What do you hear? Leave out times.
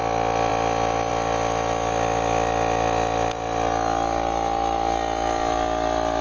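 Craftsman 1.5 hp, 3-gallon air compressor's motor and pump running steadily at a loud, even pitch, filling the tank as the pressure builds.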